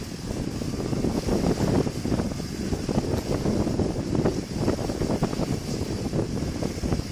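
Strong wind buffeting the microphone in loud, uneven gusts, over the running turboprop engines of a de Havilland Canada DHC-6 Twin Otter taxiing on the sand, with a thin steady turbine whine high above.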